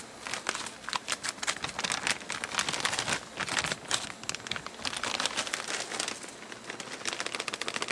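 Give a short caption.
Dry breakfast cereal (corn flakes and puffed grains) poured from plastic containers and bags, rattling and crackling.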